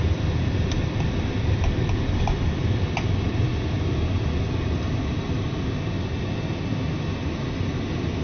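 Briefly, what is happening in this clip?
Metal serving spoon and knife clinking and scraping against a glass casserole dish and a ceramic plate while food is dished out, over a steady fan hum.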